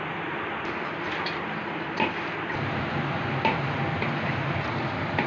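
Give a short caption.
A few sharp clinks against a stainless steel mixing bowl while sliced onions and gram flour are mixed by hand into bhajiya batter, over a steady background hiss and hum.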